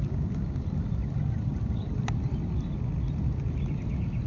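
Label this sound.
ambience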